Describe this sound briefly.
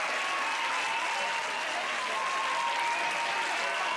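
Theatre audience applauding, loud and steady.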